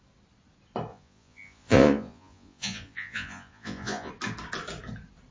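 A glass bottle set down on a table with a loud knock, then a paintbrush handle stirring water in a glass jar, clinking and tapping against the glass in a quick run of clicks.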